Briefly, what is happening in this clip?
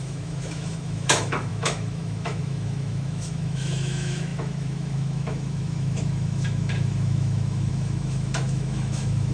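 Someone moving about a small room: a few scattered knocks and clicks.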